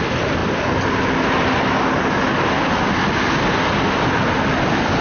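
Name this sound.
bicycle race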